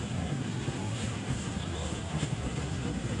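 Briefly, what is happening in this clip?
Steady low rumble of classic car engines moving off at walking pace, the nearest an open military-style jeep pulling slowly past.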